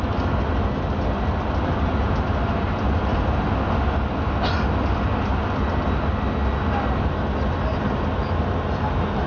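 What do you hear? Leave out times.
Steady engine and road rumble heard from inside a vehicle travelling at speed, dominated by deep low noise.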